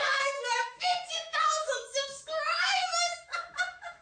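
A woman's voice in high-pitched, excited squeals and laughter, a quick run of short rising and falling cries.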